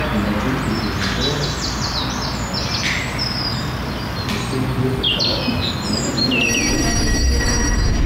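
Small songbirds chirping, many quick falling chirps, over a steady background hiss. Near the end a low rumble comes up and the background grows louder.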